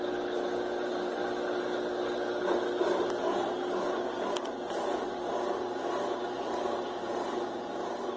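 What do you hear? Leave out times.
Electrolux LF11 top-loading washing machine in its spin cycle: a steady whir of the motor, belt and spinning basket with a low hum, growing gradually louder. It spins without the high "iuiuiu" squeal, its loose motor and pulley bolts retightened and its belt replaced.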